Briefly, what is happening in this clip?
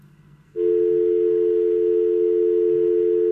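Telephone tone as a call is placed.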